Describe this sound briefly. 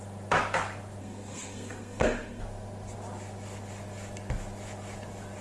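A wooden rolling pin knocking and clacking on a wooden pastry board a handful of times while dough is rolled.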